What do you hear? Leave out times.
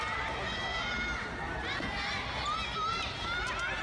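Several girls' voices calling and shouting over one another during dodgeball play.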